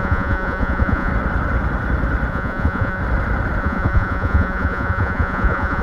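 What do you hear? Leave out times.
Honda NC750X motorcycle under way: its parallel-twin engine runs steadily with tyre rumble over cobblestones.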